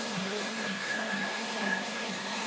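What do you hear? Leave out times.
Cordless stick vacuum cleaner running steadily, a constant whine over a rushing hiss.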